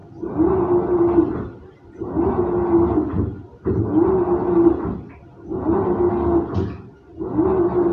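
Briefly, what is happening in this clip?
Samsung washing machine running a wash.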